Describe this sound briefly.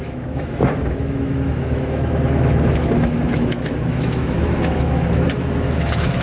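Kato crawler excavator's diesel engine running, heard from inside the cab, as the bucket pushes and drags soupy mud. Several sharp knocks and clanks come through, from the bucket and boom working.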